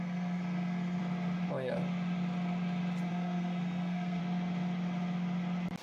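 Steady low electrical hum from the egg-candling equipment, with a fainter higher tone above it, cutting off at the very end.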